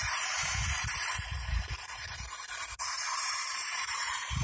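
P-SB7 spirit box sweeping the radio band, giving a rush of white-noise static. The static switches abruptly between louder and quieter stretches: loud for about the first second and a half, quieter, then loud again from about three seconds in.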